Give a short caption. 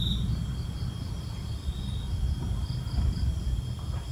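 Night crickets trilling steadily in a high, pulsing chorus, over a low rumble.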